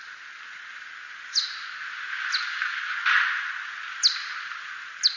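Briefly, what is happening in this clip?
Steppe whiskered bat echolocation calls, brought down into hearing range.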